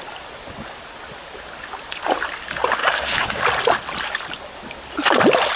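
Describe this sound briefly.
Shallow stream water splashing and sloshing in short bursts as hands grope under rocks and feet wade, over the faint steady flow of the stream.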